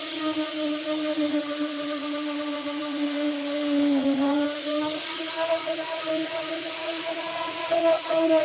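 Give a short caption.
Ryobi electric orbital sander running steadily against the boat's painted deck, a constant motor hum.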